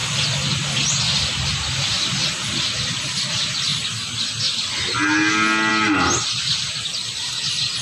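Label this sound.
farm animal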